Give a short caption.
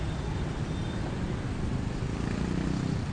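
Street traffic of cars and motorbikes passing on the road beside the sidewalk: a steady engine and tyre rumble.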